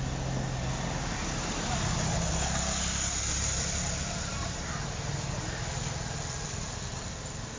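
A motor vehicle driving past, its engine and tyre noise building to a peak about two and a half seconds in and then fading away.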